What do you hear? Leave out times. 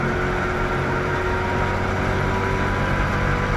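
Mosquito ultralight helicopter's engine and rotor running steadily, heard from inside the cockpit.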